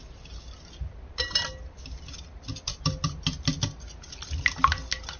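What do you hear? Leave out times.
Hand whisk clinking and scraping against a glass mixing bowl while beating eggs and sugar.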